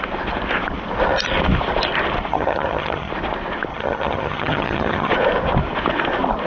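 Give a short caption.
Footsteps on a paved road, with wind rumbling on the microphone.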